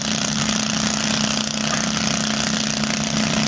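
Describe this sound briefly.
Small tractor engine running steadily at high revs.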